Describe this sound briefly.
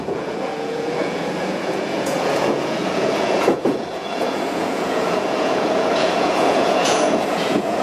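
Stockholm Metro C6 subway car departing a station.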